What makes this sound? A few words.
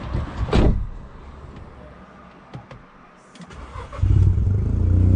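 car engine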